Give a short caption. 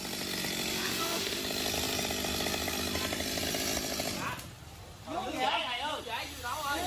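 Chainsaw running while cutting branches of a large fig tree.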